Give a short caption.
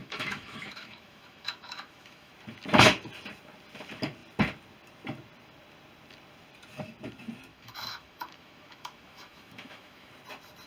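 Scattered clicks and knocks as a BSA B31's spoked front wheel and its hub parts are handled on a wooden workbench.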